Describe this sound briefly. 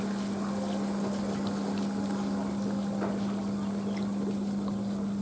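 Air from an LP-100 aerator bubbling up through fish-pond water from the airstone, fizzing and splashing at the surface, over a steady low hum; the aerator's air filter has just been cleaned.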